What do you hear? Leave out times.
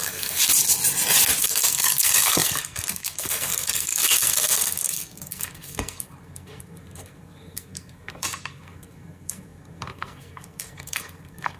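Plastic packaging of a new tablet case crinkling and tearing as it is pulled off by hand, in two long stretches, with scattered clicks and taps.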